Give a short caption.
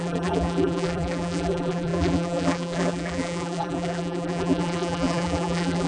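Steady rushing noise of river water pouring through a barrage's open gates, with a crowd's chatter underneath.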